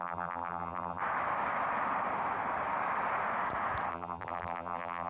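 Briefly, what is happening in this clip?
Steady outdoor background hiss.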